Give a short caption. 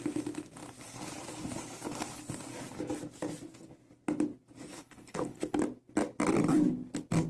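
Ankle boots handled on a tiled floor: the rubbing and scratching of the boot against the tile and in the hands.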